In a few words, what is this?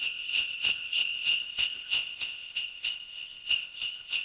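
sleigh bells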